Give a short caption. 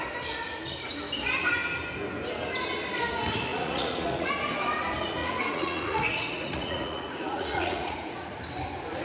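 A basketball bouncing on a hard court, with voices from players and spectators echoing in a large hall.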